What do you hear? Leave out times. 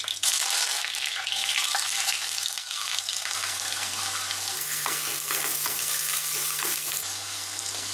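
A knife chopping ivy gourds on a cutting board.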